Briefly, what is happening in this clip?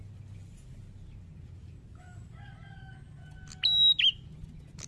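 Prenjak songbird calling.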